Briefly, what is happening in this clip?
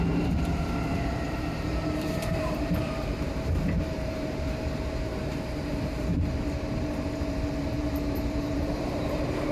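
Interior running sound of an Odakyu 4000-series electric train car in motion.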